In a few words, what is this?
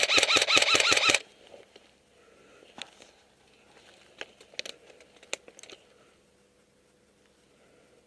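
airsoft gun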